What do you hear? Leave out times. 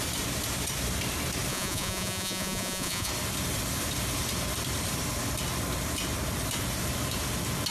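Metal tongs clicking and tapping against a steel flat-top griddle as roasted tomatoes are turned on it.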